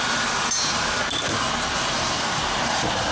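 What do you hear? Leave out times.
Light metallic clinks from the parts of a Shimano dynohub being handled, the aluminium hub shell and the removed internal assembly.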